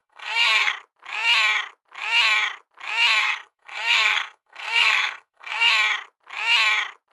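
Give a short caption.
A hungry cat meowing over and over.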